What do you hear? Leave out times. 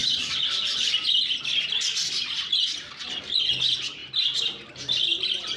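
Budgerigars chattering and warbling continuously.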